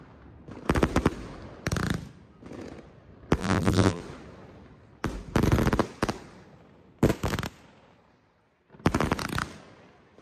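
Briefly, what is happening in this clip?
Fireworks cake firing a long, rapid barrage of shots and aerial bursts.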